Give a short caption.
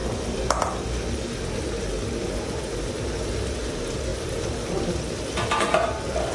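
An onion, tomato and green chilli masala sizzling as it fries in oil in a metal kadai.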